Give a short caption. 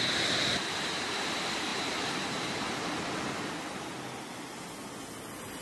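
Saab JAS 39 Gripen's jet engine running: a steady rushing noise with a thin high whine.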